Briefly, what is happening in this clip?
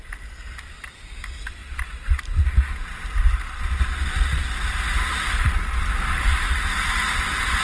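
Wind buffeting the microphone of a body-mounted camera with the hiss of skis sliding over snow during a downhill run, getting steadily louder.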